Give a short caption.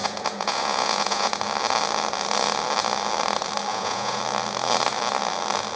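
Electric arc welding on steel.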